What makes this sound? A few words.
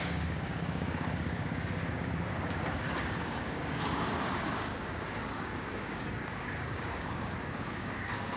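road roller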